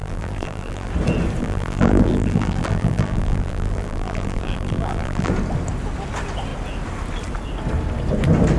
Oscillating metallic harbor for servicing boats that cross the canal to Tróia from Setúbal. Fisherman, voices, waves and radio nearby. Recorded with a Zoom H5 and XLS6 capsule.
Portugal, 24 July, 22:22